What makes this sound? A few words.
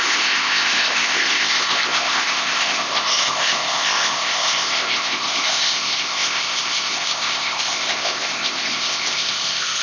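pressure washer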